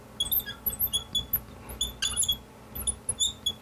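Neon marker squeaking on a glass lightboard while writing: a loud marker giving a quick, irregular string of short, high squeaks with each stroke.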